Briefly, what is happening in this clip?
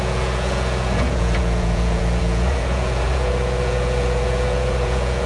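Bobcat 863 skid steer's diesel engine running steadily as the machine drives and works its loader arms, its pitch shifting as the hydraulics take load.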